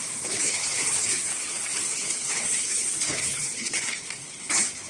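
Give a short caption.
Thermoforming vacuum packaging machine running, with irregular short hisses of air and mechanical clatter over a steady machine noise.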